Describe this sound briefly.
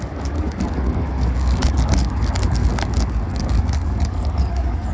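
Road vehicle noise: a steady low rumble of travel.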